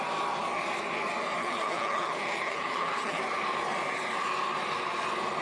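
A propane roofing torch burning as a loud, steady rush of noise, melting the underside of a roll of bitumen torch-down membrane as it is unrolled.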